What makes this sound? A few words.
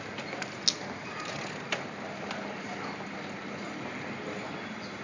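street ambience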